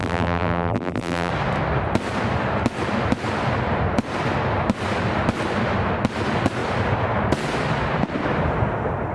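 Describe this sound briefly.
Daytime fireworks display.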